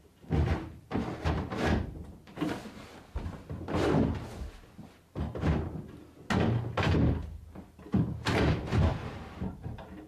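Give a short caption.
Painted wooden dresser drawers being slid into the dresser's frame and pushed shut: wood scraping on wood, with a series of knocks and thuds as they seat.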